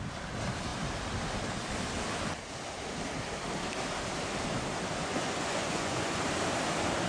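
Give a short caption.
Ocean surf breaking and washing over a beach of round cobblestones, a continuous rushing that swells and eases with the waves. Wind buffets the microphone as a low rumble.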